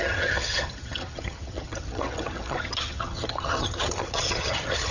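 A person chewing a mouthful of sticky rice dipped in chilli jaew, with small irregular wet clicks from the mouth.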